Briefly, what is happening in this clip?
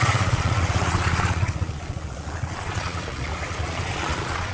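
Small waves washing over shore rocks and a driftwood log.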